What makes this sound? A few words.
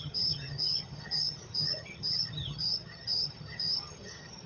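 cricket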